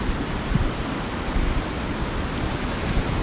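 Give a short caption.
Steady rushing noise of a flooded, fast-flowing river, with wind buffeting the microphone.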